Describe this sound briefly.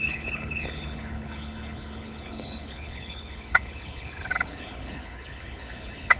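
A turkey yelping.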